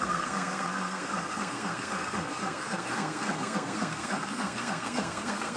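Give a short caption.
Mondial countertop blender motor running under load, chopping candied fruit and raisins in sweet moscatel wine.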